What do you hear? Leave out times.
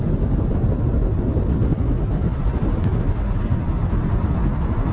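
Steady low rumble of road and wind noise picked up by a camera on the roof of a moving car.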